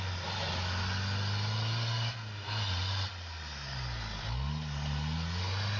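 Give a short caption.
Mitsubishi Pajero (Shogun) engine revving hard and easing off again and again as the 4x4 works through deep mud and snow.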